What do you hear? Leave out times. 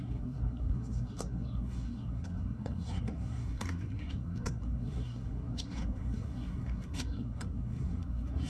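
Oracle cards being handled and laid down on a table: faint soft swishes of card sliding on card, with scattered light clicks and taps throughout.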